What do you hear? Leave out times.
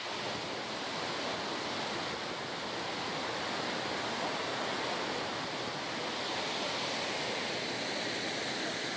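Waterfall: several falls plunging into a rock pool, a steady, unbroken rush of falling water.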